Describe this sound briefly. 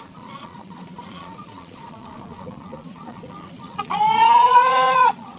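A flock of chickens clucking on and off with short calls.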